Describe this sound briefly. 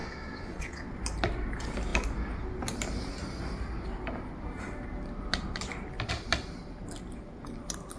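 Scattered light clicks and taps of a toddler's plastic spoons against plastic bowls, with some chewing.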